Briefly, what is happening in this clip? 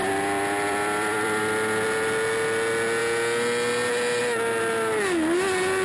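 2008 Yamaha YZF-R6's inline-four engine at racing speed, heard onboard: a high, loud engine note that slowly rises and falls with the throttle.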